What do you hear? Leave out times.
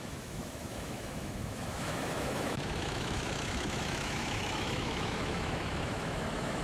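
Small waves breaking and washing up a sandy beach, with wind on the microphone.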